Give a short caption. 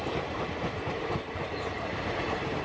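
Indian Railways express passenger coaches passing close by at speed: a loud, steady rumble with the rapid clatter of wheels over the rails.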